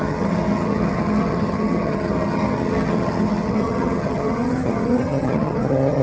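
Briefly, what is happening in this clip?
Snowmobile engine held at high revs while skipping across open water, steady apart from a few brief rises and dips in pitch with the throttle, over a steady hiss.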